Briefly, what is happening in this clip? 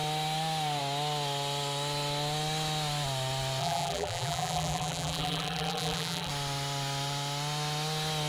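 Gasoline chainsaw running at high revs while cutting through a thick tree trunk.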